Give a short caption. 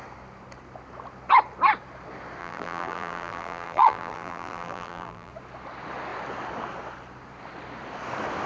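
Puppies playing, giving three short, sharp barks.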